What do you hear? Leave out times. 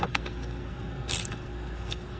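A few light clicks and rattles of a wire and its crimped ring terminal being handled and tucked beside a car battery's positive terminal, over a steady low hum.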